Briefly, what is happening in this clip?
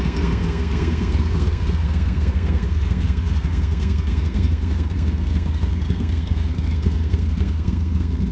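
1973 Plymouth Satellite's 451 stroker big-block V8 idling steadily, warmed up to temperature.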